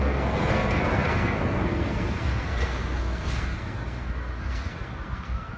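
Fire station roller shutter door closing with a steady low motor hum, under wind noise on the microphone. Near the end a fire engine's siren wails faintly, rising in pitch.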